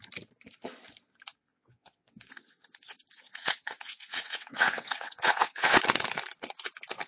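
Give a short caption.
Foil trading-card pack wrappers being torn open and crinkled by hand, in bursts of crackling with short pauses between them.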